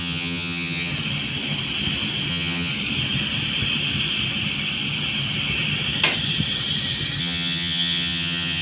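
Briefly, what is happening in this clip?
Paint-spraying rig running steadily: a hiss from the spray gun over a low machine drone.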